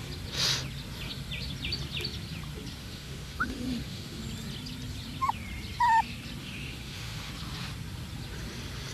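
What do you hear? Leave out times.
Outdoor ambience of birds.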